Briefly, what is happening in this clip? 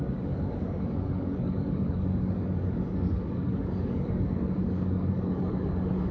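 Gornergrat Railway's electric rack train running uphill.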